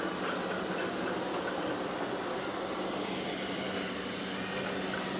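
Two robot vacuum-mops, a Roborock Q Revo and a Eufy X10 Pro Omni, running while cleaning carpet and floor: a steady rushing suction noise over a low steady hum, with a few faint ticks.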